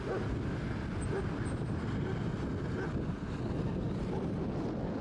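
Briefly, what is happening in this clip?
Road traffic: cars driving past through an intersection, over a steady low rumble.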